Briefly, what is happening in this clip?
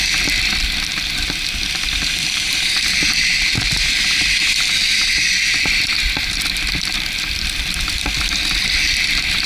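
Steady hiss that swells and fades several times.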